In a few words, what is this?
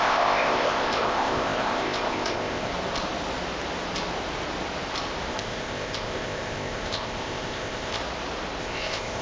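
clock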